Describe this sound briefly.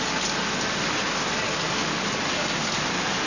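Steady din of a bakery's bread-wrapping line and conveyor running, an even hiss-like machinery noise with a few sharp clacks.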